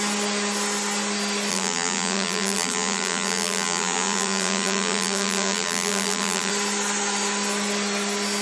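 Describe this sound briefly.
DeWalt random orbital sander running at steady speed, wet-sanding an epoxy resin and oak surface sprayed with alcohol to clear the pigtail scratches left by clogged sandpaper. Its motor hum holds one steady pitch with a hiss of the pad on the wet surface.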